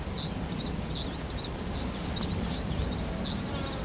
龍磐公園, 恆春鎮 Pingtung County - In the bush
Birds sound, traffic sound, In the bush
Zoom H2n MS+XY